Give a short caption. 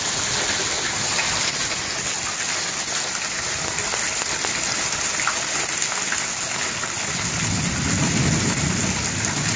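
Heavy rain falling steadily, with rolling thunder.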